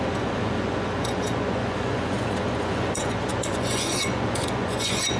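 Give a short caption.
A hand file scraping in a few short strokes over the steel head of an old S&K Wayne breaker bar, deburring it.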